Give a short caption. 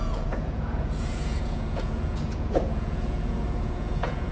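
A forklift engine runs with a steady hum.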